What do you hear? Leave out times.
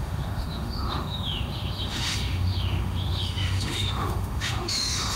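Birds calling over a low steady background rumble.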